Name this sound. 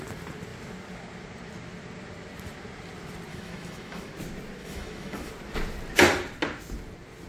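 knock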